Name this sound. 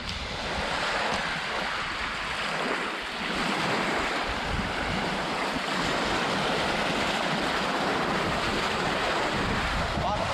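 surf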